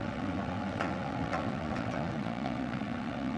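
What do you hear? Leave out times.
Caterpillar 320D excavator's six-cylinder diesel engine running steadily under hydraulic work, with scattered metallic knocks and clanks from the machine.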